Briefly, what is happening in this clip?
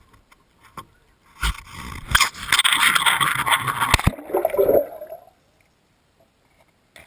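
Water splashing and gurgling against a GoPro's waterproof housing as it is towed on a fishing line through a lake. A few knocks come first.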